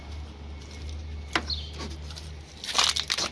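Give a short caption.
A car key scraping into a stiff boot-lid lock and being worked: a few separate clicks.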